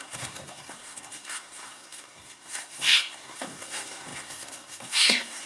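Two dogs play-wrestling on a carpet: steady scuffling and pawing, with two short, sharp breathy sounds from the dogs, one in the middle and one near the end.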